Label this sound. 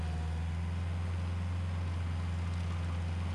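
stump grinder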